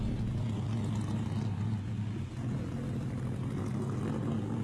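A steady low mechanical drone, like a motor running.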